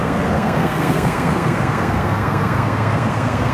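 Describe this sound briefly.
Steady outdoor road-traffic noise.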